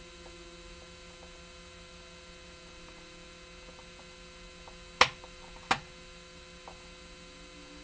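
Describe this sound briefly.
A hand gouge chopping down into walnut to cut the recess for a keyhole escutcheon.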